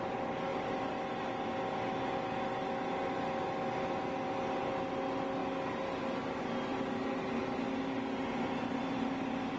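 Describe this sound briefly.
FEMCO BMC 110R2 CNC horizontal boring mill running under power: a steady mechanical hum with several steady whining tones.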